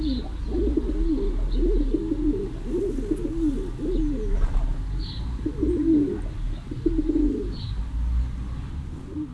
eschweiler, pigeon cage
A short recording of a pigeon cage in a private garden.
Eschweiler, Taubenkäfig
Eine kurze Aufnahme eines Taubenkäfigs in einem privaten Garten.
Eschweiler, pigeonnier
Court enregistrement d’un pigeonnier dans un jardin privé.
Project - Klangraum Our - topographic field recordings, sound objects and social ambiences
Eschweiler, Luxembourg, 3 August